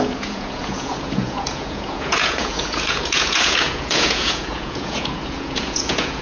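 Plastic clamshell strawberry box being handled by a baby macaque on a wooden table. It makes a quick, irregular run of clicks and light knocks about halfway through, then a few scattered ticks.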